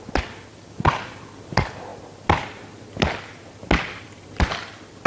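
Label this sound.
body slapping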